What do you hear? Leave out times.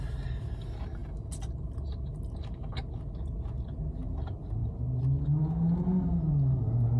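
A man chewing a mouthful of Philly cheesesteak sandwich, with small wet clicks, over a steady low rumble.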